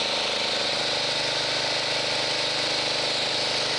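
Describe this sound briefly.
Pressure washer running steadily, its motor and pump humming under a strong hiss of water spray as it rinses foam off a car's paint.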